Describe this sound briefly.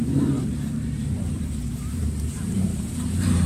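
Maserati GranTurismo MC Stradale's V8 running steadily at low revs as the car pulls away.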